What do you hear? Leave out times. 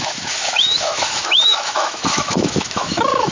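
Black Labrador puppy moving through dry grass and dirt, with rustling and scuffing throughout.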